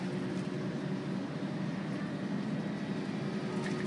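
Volvo B10BLE single-deck bus running, heard inside its passenger saloon: a steady engine drone with a constant hum that holds its pitch throughout.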